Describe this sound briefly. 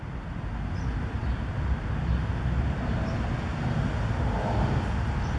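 Steady low outdoor background rumble, in the manner of distant road traffic, with a few faint high chirps.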